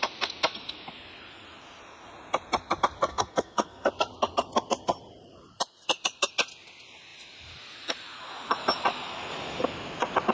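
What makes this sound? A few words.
hatchet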